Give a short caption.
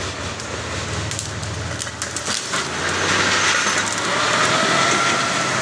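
Heavy tracked recovery vehicle driving off, its diesel engine running hard and its steel tracks clattering.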